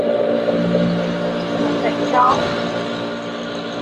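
Steady hum of factory machinery with several steady pitches, beginning with the shot.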